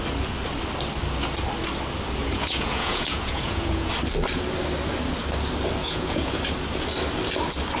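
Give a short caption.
Close-miked chewing of a mouthful of chicken fried rice, with scattered sharp clicks and scrapes of a metal spoon scooping rice off a plastic wrapper.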